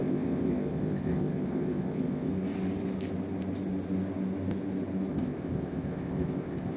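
Engine of a trailer-mounted high-volume tea sprayer running steadily at a constant speed, with a few faint ticks on top.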